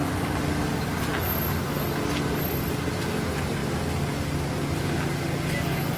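Steady low engine drone at an even pitch, over a constant wash of city noise.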